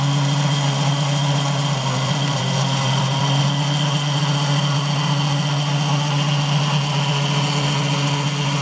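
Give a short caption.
A 6V Meccano electric motor running steadily, driving a Meccano model horizontal steam engine's crank, piston and valve gear through rubber-band belt drives. It gives a steady low hum with mechanical whirring over it, even throughout.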